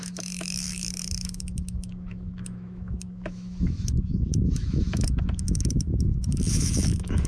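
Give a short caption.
Spinning reel working against a hooked fish: the drag ticking and buzzing as line is pulled off, between spells of the handle being cranked.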